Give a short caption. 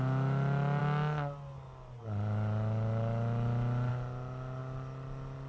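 Alfa Romeo 147 Twin Spark four-cylinder engine heard through a FORCE-G aftermarket exhaust.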